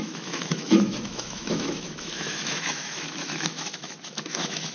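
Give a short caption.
Aluminium foil tape being unrolled, its paper backing peeled off and the tape pressed around a foil-covered flexible ventilation duct: a continuous uneven crinkling and rustling of foil and paper.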